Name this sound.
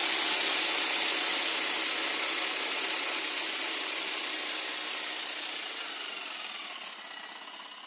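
demolition hammer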